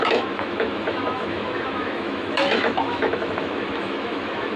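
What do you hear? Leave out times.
A serving spoon clinking and scraping against a pan as creamy penne is scooped out into a bowl.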